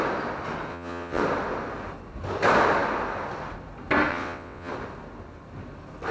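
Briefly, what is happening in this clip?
Squash rally.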